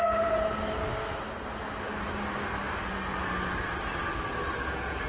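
Horn of an approaching pair of Alsthom diesel railcars: one blast, loudest at the start and fading over about a second. After it comes the steady running of the railcars' engines.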